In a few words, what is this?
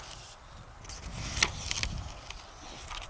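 microphone noise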